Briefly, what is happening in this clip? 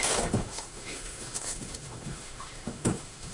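Wire grid panels of a guinea pig cage clinking and rattling as they are handled and fitted together.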